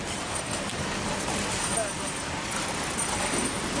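Steady street traffic noise, with a tram drawing up on the rails near the end, and a few short squeaks.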